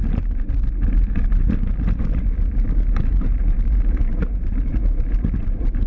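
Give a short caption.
Steady loud low rumble of wind buffeting a moving camera's microphone, with faint scattered clicks and rattles.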